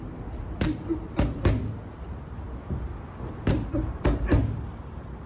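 Boxing gloves striking focus mitts in two quick combinations of sharp smacks, three about half a second in and three or four more about three and a half seconds in.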